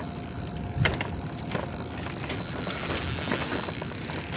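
Spinning reel's drag giving a steady high-pitched scream as a big fish pulls line off the spool, with a sharp knock about a second in and a few lighter clicks of the rod and reel being handled.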